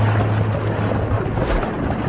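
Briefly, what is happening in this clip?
Water rushing and splashing along the hull of a small motorboat running at speed, over the steady low hum of its engine, which fades briefly a few times. Wind buffets the microphone.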